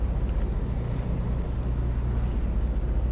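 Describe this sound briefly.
Fishing boat's engine idling, a steady low hum.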